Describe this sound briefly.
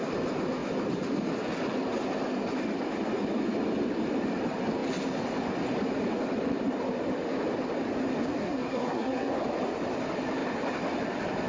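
Passenger coach wheels running over the rails of a steam-hauled train, heard from an open carriage window: a steady rumble and clatter.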